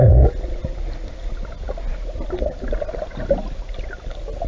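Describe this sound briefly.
Muffled underwater sound of water moving around a camera held below the surface.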